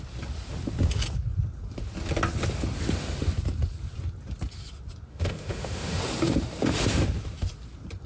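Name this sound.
rustling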